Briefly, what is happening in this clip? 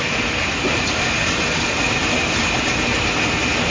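Large sawmill band saw running steadily, with a constant high whine over a low hum.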